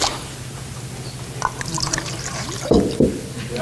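White wine being poured into a glass: mostly quiet, with a few short, faint liquid drip and splash sounds, the loudest near the end.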